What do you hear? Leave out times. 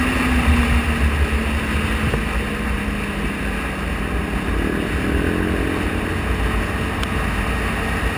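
ATV engine running at speed on a gravel road, with wind rumbling on the microphone.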